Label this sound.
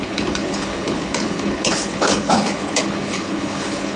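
cooking pot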